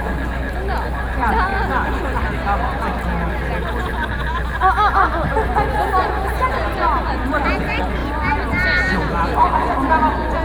BiHu Park, Taipei City - At the lake
At the lake, A lot of people waiting for fireworks, Frogs sound, Very many people in the park, Please turn up the volume a little. Binaural recordings, Sony PCM D100+ Soundman OKM II
Neihu District, Taipei City, Taiwan, 12 April